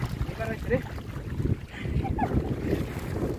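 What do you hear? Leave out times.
Shallow water sloshing and splashing as a fine-mesh seine net is dragged through it by wading men, with wind buffeting the microphone and faint voices.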